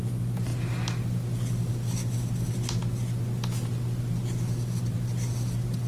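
Bullet tip of a Stampin' Blends alcohol marker rubbing and dabbing on cardstock as the lime rinds are coloured in: faint, scattered scratchy ticks over a steady low hum.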